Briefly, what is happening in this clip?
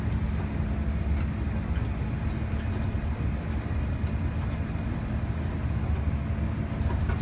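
Steady low rumble of a bus's engine and tyres heard from inside the moving bus.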